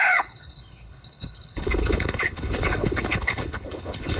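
Red junglefowl rooster gives one short, loud call that drops sharply in pitch. A little under two seconds in, a steady rustling, crackling noise starts and carries on.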